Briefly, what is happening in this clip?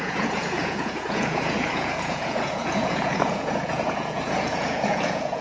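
Shallow stream running over rocks, with an electric RC rock crawler's motor and gears whirring as it climbs over roots and rocks on the bank.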